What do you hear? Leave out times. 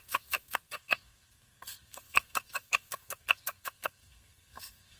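Knife slicing garlic cloves on a wooden chopping block.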